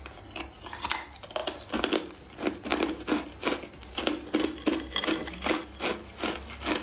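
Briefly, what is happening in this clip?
Hard ice being bitten and crunched between the teeth, close up: a steady stream of sharp cracks and grinding crunches.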